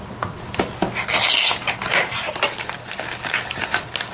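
Cardboard phone box and its paper inserts being handled: a knock right at the start, then irregular scraping and rustling of cardboard and paper, with a louder scrape about one and a half seconds in and scattered light taps.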